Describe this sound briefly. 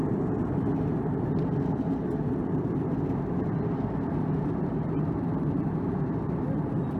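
Steady in-flight cabin noise of an Airbus A321-200 heard from a window seat: a constant engine and airflow rumble.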